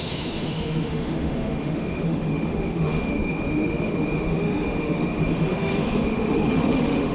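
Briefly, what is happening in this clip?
An 81-71M metro train departing from an underground platform.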